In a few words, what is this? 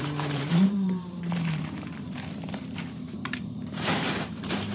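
soil pouring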